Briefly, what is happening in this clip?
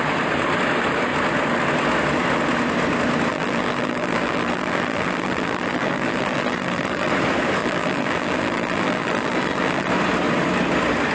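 Antique John Deere two-cylinder tractor engine running steadily under load as it drags a sled of stone blocks.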